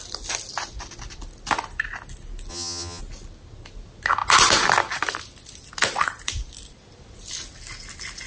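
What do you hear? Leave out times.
Small plastic slime containers and their lids being handled and opened: irregular crinkling and crackling with sharp plastic clicks and taps.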